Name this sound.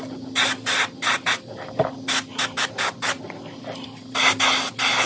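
airbrush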